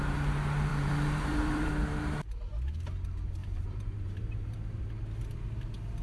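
Car driving, heard from inside the cabin: a steady engine hum under road and wind noise. About two seconds in, the louder rush cuts off suddenly, leaving a quieter, lower engine hum.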